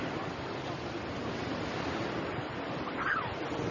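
Steady rush of wind over the phone's microphone mixed with surf on the beach below, with a brief voice sound about three seconds in.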